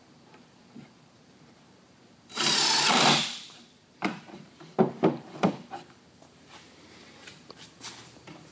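Cordless drill running once for about a second and a half, driving a screw into the wooden box panel. It is followed by a series of sharp wooden knocks and taps as the box and tool are handled.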